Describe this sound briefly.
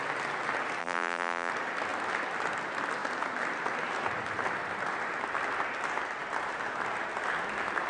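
Audience applause: dense, even clapping that holds steady at one level, with no single claps standing out.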